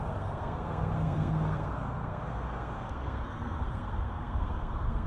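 Interstate traffic passing steadily close by, a continuous rush with a low rumble underneath.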